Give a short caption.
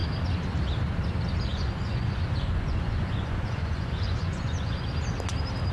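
Outdoor ambience.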